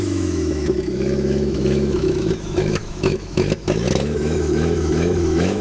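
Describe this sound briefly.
Nissan SR20DET turbocharged four-cylinder engine running and being revved up and down again and again.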